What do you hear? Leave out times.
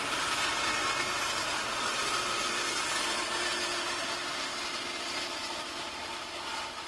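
Norfolk Southern diesel freight train passing, heard through a car's dashcam.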